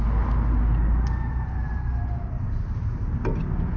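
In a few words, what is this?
handling noise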